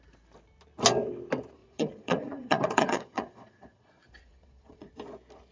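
Metal clicking and knocking as the end fitting of a hydraulic roof lock cylinder is worked by hand against its bracket while the bolts are lined up. A cluster of sharp clicks comes between about a half and three seconds in, the first the loudest, then a few fainter ticks.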